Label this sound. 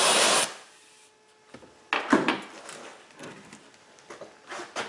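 gas torch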